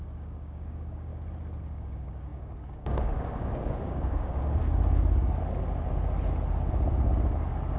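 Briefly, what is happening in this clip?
2019 Mercedes-Benz G-Class engine running as the SUV accelerates and slows, its pitch rising and falling through the gears.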